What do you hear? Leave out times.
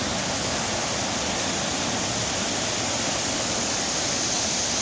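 Rain-swollen mountain stream flowing powerfully over rocks and small waterfalls: a steady rush of water.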